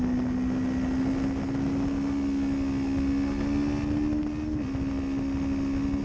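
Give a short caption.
Honda CB500 parallel-twin race engine running under load on track, its revs rising and falling slowly with a few brief steps in pitch, over heavy wind rush on the onboard microphone.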